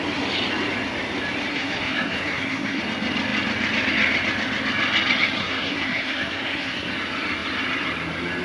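Amtrak passenger train pulling away, its cars' wheels running over the rails as the train moves off down the track.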